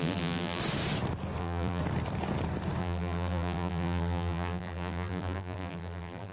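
Rushing floodwater hiss that cuts off abruptly about half a second in, followed by the steady low hum of a vehicle engine running under a fainter hiss.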